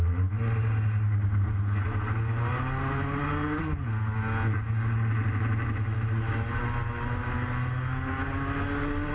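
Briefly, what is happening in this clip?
Onboard sound of a tuned two-stroke Vespa racing scooter engine at race revs. Its pitch climbs as it accelerates and falls when the rider shuts off for corners, several times over.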